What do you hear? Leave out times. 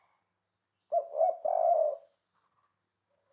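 Spotted dove cooing loudly.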